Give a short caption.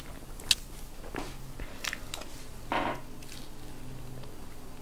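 Close-miked eating sounds: soft chewing and mouth clicks.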